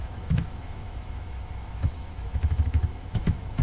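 A few scattered clicks from a computer mouse and keyboard being used to select code, the loudest about half a second in, over a low background rumble.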